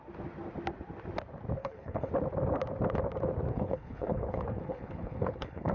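Rushing roar of a large waterfall close by, with wind and blown spray buffeting the microphone and sharp ticks scattered throughout. A steady hum sits under it from about two seconds in to about five seconds in.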